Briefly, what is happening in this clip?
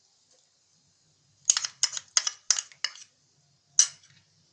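A metal spoon clicking and scraping against a plastic tub and the rim of a non-stick pan as milk cream (malai) is scooped out and knocked off into the pan.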